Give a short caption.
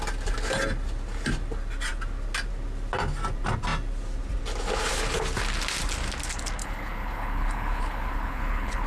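Dishes and utensils clinking and knocking, many small sharp knocks in a row, with a few stretches of hissing noise.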